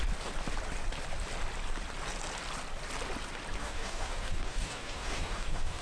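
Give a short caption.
Wind buffeting the microphone over small lake waves at the shoreline. Scattered short crinkles and crunches come from an inflatable kayak being handled and folded on a gravel beach.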